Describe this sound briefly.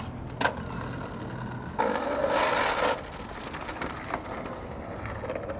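Skateboard wheels rolling over a paved path, broken by sharp clacks of the board popping and landing.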